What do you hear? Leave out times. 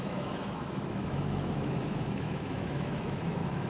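Steady low hum of a car running at low speed in slow traffic, heard from inside the cabin.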